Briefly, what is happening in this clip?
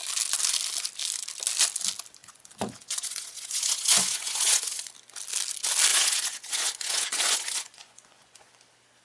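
A knife slitting packing tape on a cardboard box and the box being opened, with a few short knocks and scrapes.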